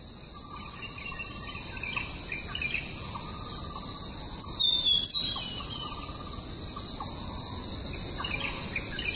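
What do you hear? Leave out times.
Birds chirping over a steady high-pitched insect drone, fading in from silence.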